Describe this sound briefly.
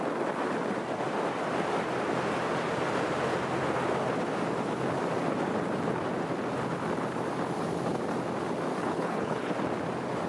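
Steady rush of water and wind buffeting the microphone aboard a moving chase boat, with a low engine hum underneath.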